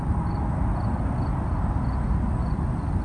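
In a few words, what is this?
insect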